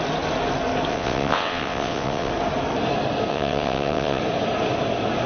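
Vadas deep-frying in a large iron kadai of hot oil: a steady sizzle.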